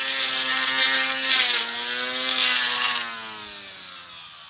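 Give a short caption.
Portable electric grass cutter's motor running with a steady whine, its pitch dipping briefly now and then.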